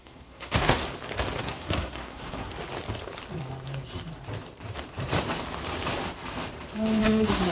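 Plastic bags and clothes rustling and crinkling as they are handled and sorted, with a short faint voice-like hum near the end.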